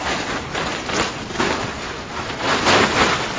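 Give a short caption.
Irregular rustling and swishing of a ground sheet and sitting pad being handled and spread out.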